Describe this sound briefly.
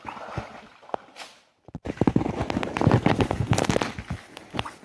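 A cast net being handled by hand on a stony riverbank.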